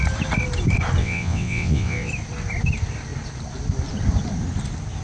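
Horse's hooves striking soft arena dirt at a gallop through the poles: irregular dull thuds. A run of short, evenly pitched high chirps sounds over the first three seconds.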